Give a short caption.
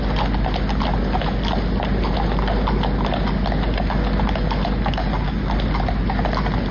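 Hard footfalls clattering on a tarmac road: the boots of a marching column of Foot Guards, with horses' hooves.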